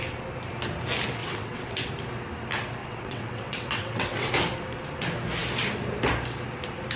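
Hands opening a cardboard box sealed with packing tape, peeling and cutting the tape. It comes through as scattered small crackles, scrapes and taps of tape and cardboard, with a sharper click just before the end and a low hum underneath.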